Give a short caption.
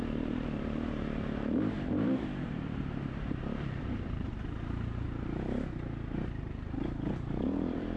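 Freshly rebuilt 2001 KTM 520 EXC single-cylinder four-stroke engine running, its pitch rising and falling repeatedly as it is revved, with some mechanical clatter.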